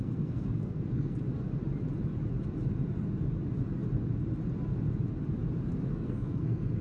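Steady low rumble of a Boeing 737 in flight, engine and airflow noise heard inside the passenger cabin.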